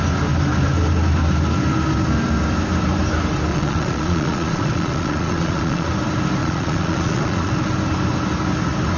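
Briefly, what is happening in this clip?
Scania CN270UB city bus heard from a passenger seat in the cabin.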